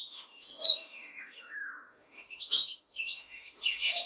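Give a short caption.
Mixed finch chorus of European goldfinches, greenfinches and siskins: many overlapping twittering phrases and short chirps.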